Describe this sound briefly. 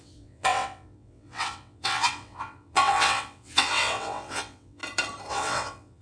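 A metal spoon scraping and clinking against a pan in a dozen or so short strokes as the sauce is scooped out over the fried chicken wings, with a faint steady hum underneath.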